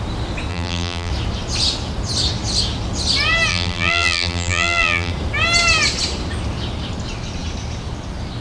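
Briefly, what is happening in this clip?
Small birds chirping in quick, short high notes throughout, over a steady low rumble.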